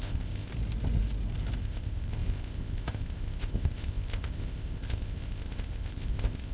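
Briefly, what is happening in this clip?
Rain falling on a car driving along a highway: many quick drop ticks over a steady low rumble of engine and tyres on the wet road.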